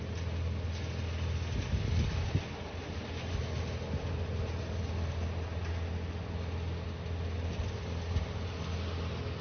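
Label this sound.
crane engine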